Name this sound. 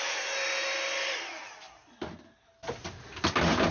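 hair dryer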